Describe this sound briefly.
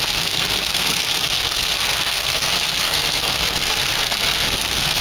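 Heavy rain drumming on a car's roof and windshield, heard from inside the cabin as a steady hiss.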